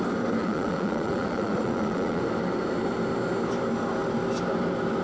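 Steady drone of the SR.N4 hovercraft's gas turbines heard inside the flight deck: an even rushing noise with several steady whining tones running through it.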